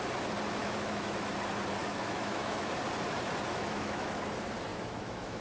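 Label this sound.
car engine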